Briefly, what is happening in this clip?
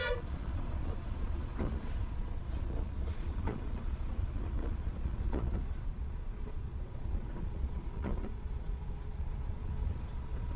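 Steady low drone of a Scania multi-axle coach running at speed on a wet road, heard from inside the driver's cab.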